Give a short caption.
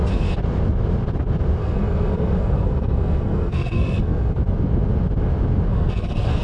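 Steady wind buffeting on the microphone of a bike-mounted camera, mixed with low road rumble from riding along a lane. Several short high-pitched tones come and go during the ride.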